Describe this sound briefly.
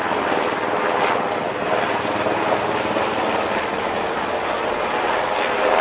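Military helicopter in flight, its rotor and engine noise growing steadily louder as it approaches.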